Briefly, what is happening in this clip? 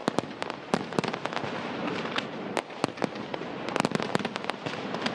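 Fireworks display.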